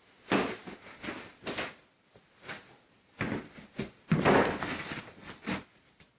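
Footsteps and knocks, irregular and a few per second, in an empty room. The loudest comes about four seconds in, and the sounds die away near the end.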